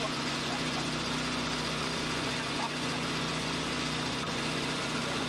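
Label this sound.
motor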